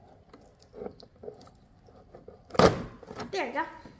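Scissors cutting packing tape on a cardboard box, faint snips and small knocks against the cardboard. About three seconds in, a short loud burst of a person's voice.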